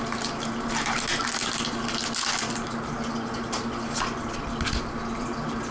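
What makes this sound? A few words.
foil wrapper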